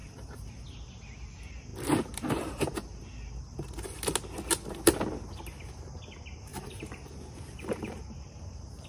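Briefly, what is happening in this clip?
Small cardboard box being opened by hand: scattered taps, scrapes and rustles of the tape and cardboard flaps, in short clusters with pauses between, over a steady background hiss.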